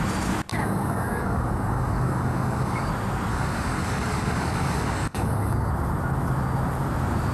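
Steady outdoor background rumble and hiss with a faint low hum, cutting out for an instant twice, about a second in and about five seconds in.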